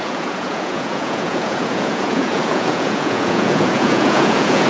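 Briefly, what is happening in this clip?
Small ocean waves washing in over a rocky shoreline and swirling through the gaps between the rocks.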